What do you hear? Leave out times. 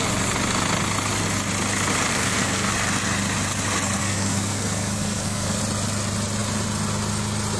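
Ferrari 95RS compact tractor's 40 hp Lombardini diesel engine running steadily while its rear-mounted Alfagri brush shredder cuts through tall cane and weeds.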